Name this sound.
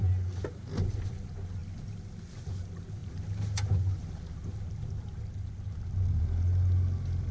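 outboard motor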